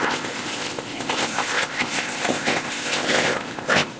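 Yellow padded mailer envelope crinkling and rustling as a hand rummages in it and pulls a lighter out, with many small irregular crackles.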